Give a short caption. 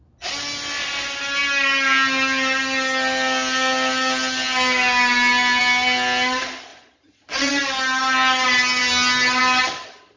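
Cordless oscillating multi-tool trimming wood flush.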